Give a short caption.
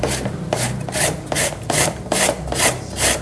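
Raw green papaya being shredded on a sharp hand-held shredder.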